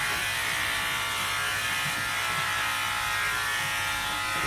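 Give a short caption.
Steady buzzing of a small electric motor, with a few soft, low knocks.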